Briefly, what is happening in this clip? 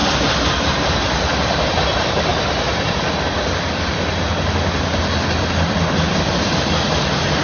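Freight train cars rolling past at speed, a steady rumble with repeated wheel clicks over the rail.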